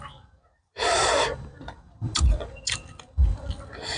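Close-miked eating: a loud breath about a second in, then crisp crunching chews of raw vegetables a couple of times, and another breath near the end.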